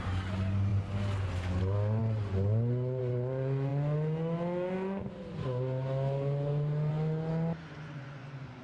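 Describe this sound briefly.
Ford Fiesta ST rally car's engine revving hard through the gears, the pitch climbing and dropping with each shift and lift.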